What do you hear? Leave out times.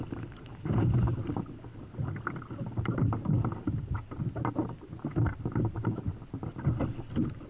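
Choppy sea slapping against the hull of a Feelfree Lure 13.5 fishing kayak, with irregular knocks and clatter as fish and tackle are handled aboard, over a low rumble.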